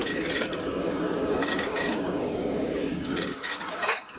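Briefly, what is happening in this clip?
Steady shop-machine noise while a glowing bundle of steel cable is squeezed in a swage to forge-weld cable damascus, with scattered scrapes and clinks from the hot metal.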